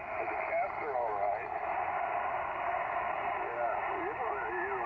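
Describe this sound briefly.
An Elecraft KX2 transceiver's speaker playing voice signals received on the 20-metre amateur band, thin and narrow-sounding voices over steady hiss.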